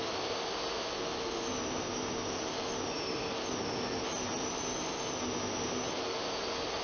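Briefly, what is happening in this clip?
Benchtop table saw running: a steady motor hum with a high whine that wavers as a pine board is ripped through the blade.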